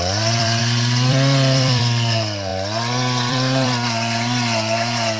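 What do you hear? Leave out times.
Two-stroke chainsaw cutting into the base of a sonokeling (Indonesian rosewood) trunk at full throttle.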